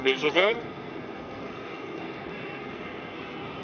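Steady, even noise inside a Scania truck cab, following a short phrase of a man's voice near the start.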